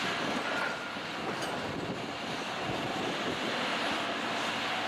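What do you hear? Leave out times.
Harsco Mark IV HD track maintenance machine running on the rails.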